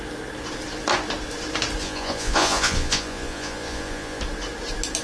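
A few scattered clicks and light knocks, two of them louder about a second and a half and two and a half seconds in, over a faint steady hum.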